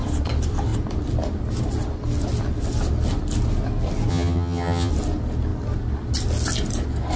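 Close-miked eating sounds: a mouthful of rice and bharta being chewed, and fingers squishing and mixing rice on a foil-covered plate, a string of soft wet clicks and squishes with a sharper, louder rustle about six and a half seconds in.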